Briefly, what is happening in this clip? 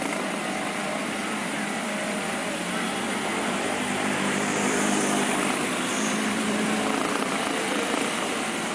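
Diesel bus engine running as the bus drives through floodwater, heard from inside the bus.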